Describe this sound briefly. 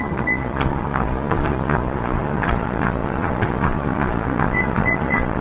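Two treadmills running with regular footfalls thudding on the belts.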